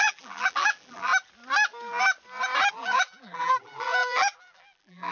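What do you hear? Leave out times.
Canada goose honks and clucks, loud and close.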